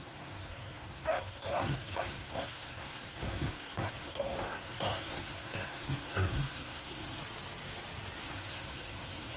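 Onion and tomato sauce sizzling in a stone-coated frying pan while a spatula stirs it, scraping and knocking against the pan from about a second in until about six seconds in; after that the sizzle goes on alone.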